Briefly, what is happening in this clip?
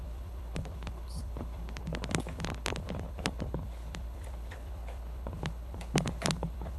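Plastic clicks, knocks and rattles of an LED ring light's ring being handled and fitted onto its stand mount, in scattered bursts over a steady low hum.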